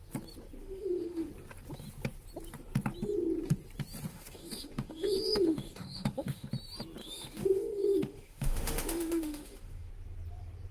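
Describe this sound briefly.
Domestic pigeons cooing.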